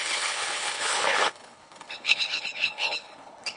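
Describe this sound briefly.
Stick welder arc on steel: a few short sharp cracks as the electrode is struck.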